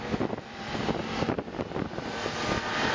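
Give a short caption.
A convoy of eight-wheeled armoured vehicles driving past one after another: a continuous heavy rumble of diesel engines and tyres, with a whine rising above it from each vehicle as it passes.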